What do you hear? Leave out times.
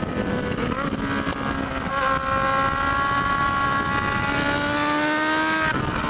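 Yamaha XJ6's inline-four engine running hard at highway speed.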